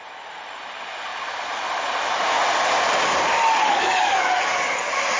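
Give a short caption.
Two coupled Class 325 electric mail units passing at speed. The sound builds from a distant rush to a loud, close roar of wheels on rail and air.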